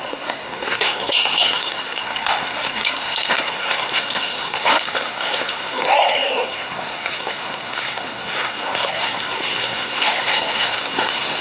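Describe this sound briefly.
Putted discs striking the metal chains of a disc golf basket.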